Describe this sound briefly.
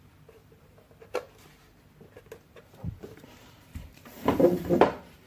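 Small clicks and taps of tweezers and fingertips on the plastic and metal front of a vintage 8-track car stereo while a paper label is pressed into place.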